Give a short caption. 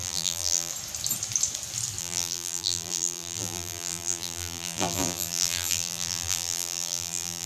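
Battered paneer pakoras deep-frying in hot oil in a kadai: a steady sizzle with many small crackling pops.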